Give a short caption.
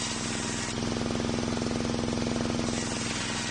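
Homemade circular saw bench running steadily with a constant hum, its blade ripping old waru wood into boards.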